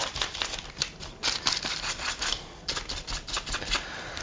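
Stiff-bristled brush scrubbing dirt off an RC buggy's chassis, a run of quick, irregular scratching strokes.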